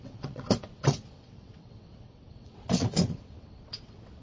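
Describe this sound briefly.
Wooden lid being set and shifted on a cedar box: a string of irregular wood-on-wood knocks and clunks.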